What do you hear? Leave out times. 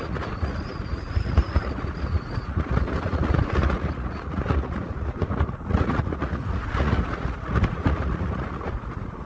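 Wind buffeting the microphone over the low rumble of a car driving along a road, gusting up and down.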